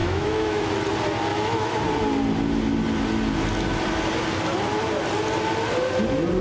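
Engines and hydraulics of giant mechanical street-theatre puppets running, a steady rumble with tones sliding slowly up and down.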